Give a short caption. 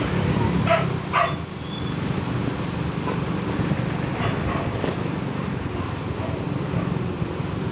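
Steady road and engine noise of a vehicle moving through city traffic.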